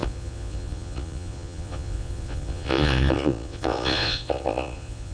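A sudden thud with a clatter about three seconds in, followed by a brief clinking, ringing rattle, over a low steady hum and a few faint clicks.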